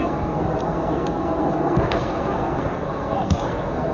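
A football being kicked twice, about a second and a half apart, the second kick the louder, over players' voices on the pitch.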